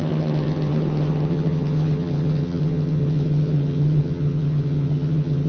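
Ford Mustang engine running at one steady pitch, a constant drone over an even hiss. It drops in loudness right at the start, then holds steady.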